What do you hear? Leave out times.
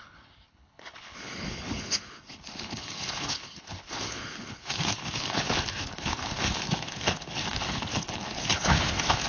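Thin white protective wrapping crinkling and rustling as it is pulled off a small drone by hand.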